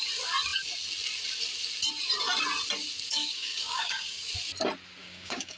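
Sliced bitter gourd sizzling as it fries in hot mustard oil, stirred with a steel spoon that scrapes and clinks against the steel pot. Near the end the sizzle gives way to sharper clinks and scrapes of a ladle in a pan of frying minced meat.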